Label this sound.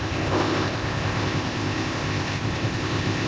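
motorcycle engine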